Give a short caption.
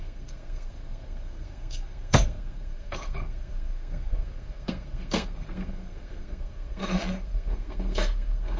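Iron scrolls handled, slid and set down on a workbench: light metal clinks and scrapes.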